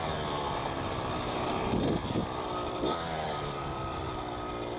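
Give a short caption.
1998 Kawasaki KX80 two-stroke single-cylinder dirt-bike engine revving up and dropping back again and again as the bike accelerates through the gears and the throttle is eased off, its pitch climbing in a series of rising sweeps.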